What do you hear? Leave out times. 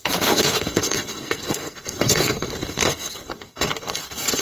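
Kitchen clatter: cutlery and crockery clinking and knocking on a worktop, irregular knocks and clicks with a few longer stretches of handling noise.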